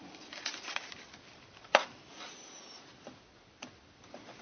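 Handling noises of black coin presentation boxes and a paper certificate card: light rustles and taps, with one sharp click about two seconds in.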